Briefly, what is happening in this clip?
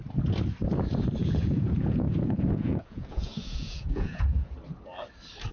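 A pink snapper splashing at the boat's side.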